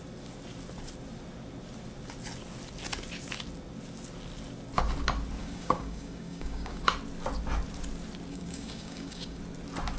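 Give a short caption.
Kitchen handling sounds: light knocks and clicks of a plastic tray, glass bowl and mug being touched, and soft handling of sweet red bean paste and chestnut pieces in gloved hands.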